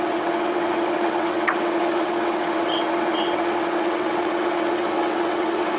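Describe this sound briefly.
Steady drone of a boat's engine: a constant hum over a wash of noise.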